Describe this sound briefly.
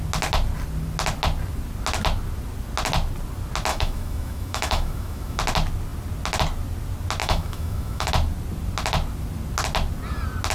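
Fingernails tapping on a camera.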